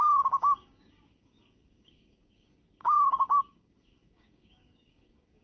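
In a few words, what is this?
zebra dove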